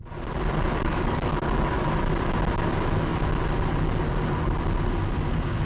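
Steady road and engine noise of a moving car, starting abruptly about half a second in and holding even, with a faint steady whine.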